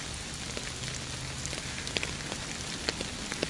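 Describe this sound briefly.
Steady rain falling on a wet path, grass and lake water, with many sharp taps of single drops landing close by and a low steady rumble underneath.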